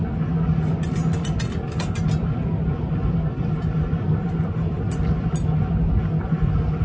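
A cat crunching dry kibble from a metal dish: clusters of small crisp clicks about a second in and again around five seconds in. A steady low hum runs underneath.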